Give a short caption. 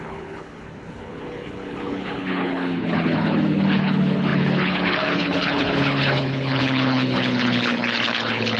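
P-51D Mustang's Packard V-1650-7 Merlin V12 engine in flight, passing by.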